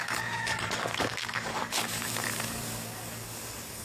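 Aerosol spray-paint can shaken, its mixing ball rattling in quick clicks for about two seconds, then a steady hiss as paint is sprayed onto a plastic crate.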